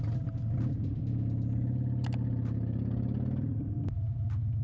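Harley-Davidson Dyna motorcycle's V-twin engine running steadily, with a couple of sharp clicks.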